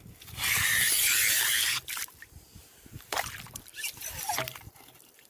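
A homemade PVC suction tube is pulled up out of wet sand under shallow seawater, giving about a second of loud sucking hiss as it draws in water and sand. A few short knocks and splashes follow.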